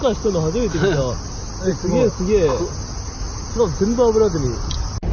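Steady high-pitched chirring of a night insect chorus in woodland, with people's voices heard at intervals over it; the sound breaks off briefly near the end.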